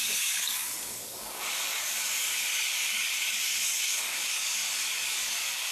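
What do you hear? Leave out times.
Airbrush spraying paint.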